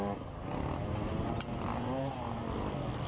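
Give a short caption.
Yamaha YZ125 two-stroke single-cylinder engine revving up and down under race load.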